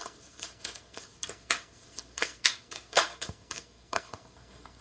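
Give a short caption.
A deck of tarot cards being shuffled by hand: a string of quick, irregular flicks and swishes of the cards sliding against each other.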